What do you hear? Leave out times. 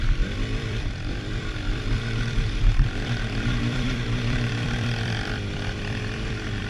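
Dirt bike engine running and revving, its pitch rising and falling with the throttle as it climbs.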